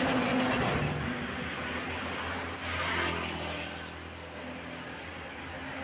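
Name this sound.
road traffic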